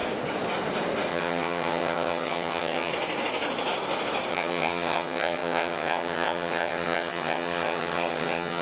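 American Flyer S-gauge model steam locomotive and freight cars running along the layout track, the wheels making a fast clickety-clack over the rail joints. The clicking grows stronger about halfway through as the train passes close.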